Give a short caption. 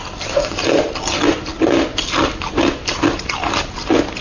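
Thin sheets of ice being bitten and chewed.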